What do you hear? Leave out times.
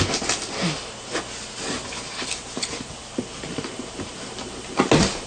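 Light handling noises as a cardboard box is opened: scattered small clicks, taps and rustles.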